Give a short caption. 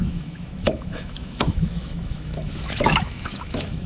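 A steady low rumble of wind and water around a small fishing boat.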